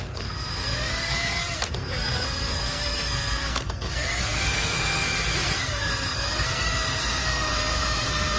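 Handheld rotary tool spinning a rubber valve stem against a painted saddlebag to rub off reflector adhesive. Its motor whines steadily; the whine breaks off briefly a few times and climbs back up in pitch, and it sags lower about two-thirds of the way through as the rubber is pressed in.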